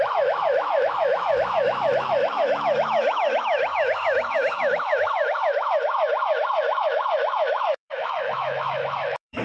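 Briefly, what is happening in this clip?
Siren sounding the earthquake-drill alarm.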